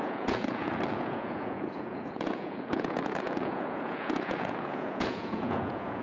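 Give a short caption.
Aerial fireworks display: shells launching and bursting overhead in a dense, unbroken run of sharp bangs.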